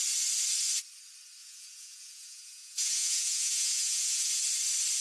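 Gas torch flame hissing steadily while heating a steel hammerhead through its eye for a flame temper. The hiss cuts out abruptly for about two seconds partway through, then comes back at the same level.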